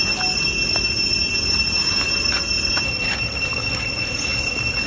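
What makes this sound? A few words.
insects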